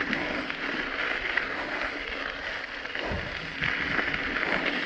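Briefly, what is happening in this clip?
Bicycle climbing slowly in low gear on a loose gravel dirt road: a steady rolling noise from the tyres on the gravel, with scattered small clicks and rattles.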